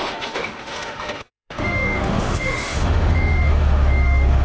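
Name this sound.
reversing alarm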